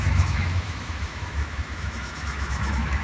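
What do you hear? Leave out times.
Graphite pencil scratching faintly on drawing paper in quick back-and-forth hatching strokes, laying in shading tone.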